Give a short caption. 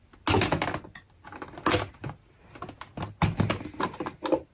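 Kitchen food-prep sounds: a long run of separate knocks, taps and scrapes of a knife, hands and cut vegetables on a plastic chopping board and in a metal roasting tray.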